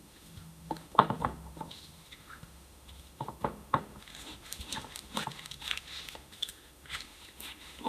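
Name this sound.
hand mixer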